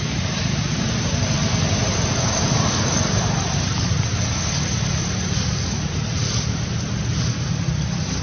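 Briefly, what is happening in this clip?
Steady outdoor background noise: a low rumble under an even high hiss, with no distinct events.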